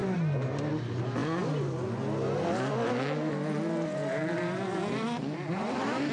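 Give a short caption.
Several autocross buggy engines revving hard at once. Their pitch climbs and drops again and again as the cars accelerate and change gear on the loose dirt track.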